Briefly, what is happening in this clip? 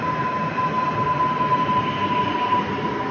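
Electric multiple unit pulling out of a station.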